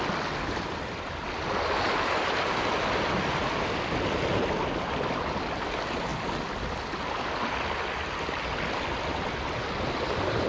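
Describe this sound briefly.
Sea waves washing and breaking over shoreline rocks.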